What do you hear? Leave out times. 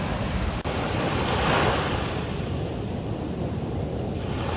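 Ocean surf.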